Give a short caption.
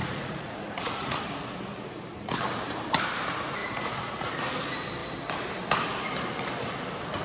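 Badminton rally in a large hall.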